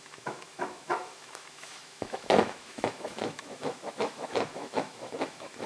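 Rough collie puppy scrambling over a blanket on a sofa: a run of soft paw taps and fabric rustles, about three or four a second, picking up about two seconds in, with the loudest near two and a half seconds in.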